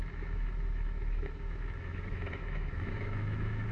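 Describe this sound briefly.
ATV engine running continuously as the quad rides a rough, rocky and root-covered trail, its note swelling louder a couple of times. Occasional knocks and rattles come from the machine jolting over the bumps.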